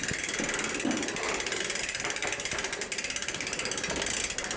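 Rear freewheel pawls of a Mongoose bicycle clicking rapidly and steadily as the wheel and drivetrain turn while the chainring is wiped with a rag.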